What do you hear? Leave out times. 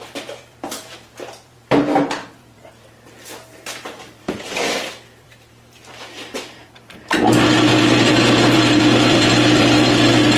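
A few scattered clicks and knocks.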